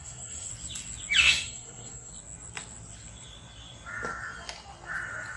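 A bird calling outdoors: one loud harsh call about one and a half seconds in, then two shorter, even calls about four and five seconds in.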